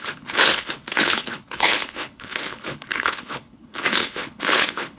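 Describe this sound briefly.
Hands squeezing and poking slime and clay, making a series of crackling, clicking and popping sounds.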